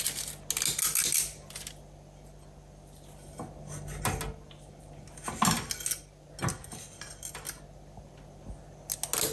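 Metal squeeze-handle cookie scoop scraping cookie dough from a glass bowl, its spring-loaded release lever clicking as each scoop of dough is dropped onto parchment paper. It comes in three short bursts of scraping and clicking, with a few single clicks between.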